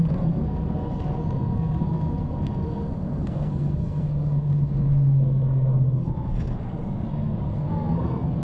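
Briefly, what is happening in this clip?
MAN E2866 straight-six natural-gas engine of a 2009 MAN 18.310 HOCL-NL city bus, heard from inside the bus while it drives, its note rising and falling with speed several times.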